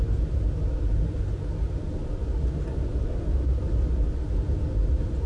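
Steady low rumble of outdoor town ambience, with no single event standing out.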